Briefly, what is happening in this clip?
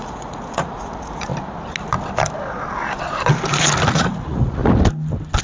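Audio from a crashed FPV drone's onboard camera, lodged among tree branches: a steady rustling hiss with sharp clicks, knocks and scrapes as branches and leaves rub against the frame.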